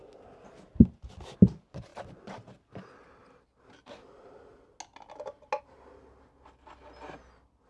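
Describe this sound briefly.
Workbench handling noises.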